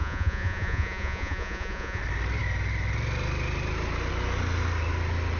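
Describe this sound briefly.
Harley-Davidson Pan America's 1250 cc V-twin engine running as the motorcycle is ridden off-road.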